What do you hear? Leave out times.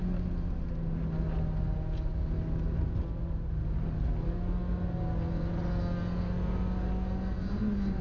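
Small hatchback's engine heard from inside the cabin at high revs, climbing.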